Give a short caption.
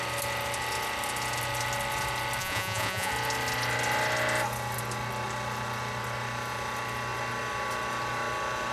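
Hydraulic press pump running with a steady hum and whine while the ram squeezes a mass of toilet paper.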